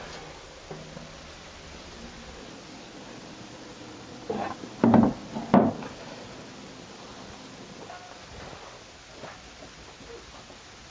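Wooden dorm-room furniture being handled: a quick cluster of three or four sharp wooden knocks about halfway through, over a quiet room with faint rustling.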